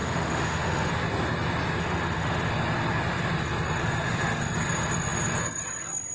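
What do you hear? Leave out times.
Diesel commuter train running along the track, heard from inside the carriage.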